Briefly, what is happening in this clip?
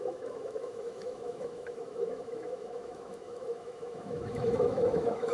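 Scuba diver breathing through a regulator underwater over a steady hum: a hiss on each inhale and a low gurgling rush of exhaled bubbles.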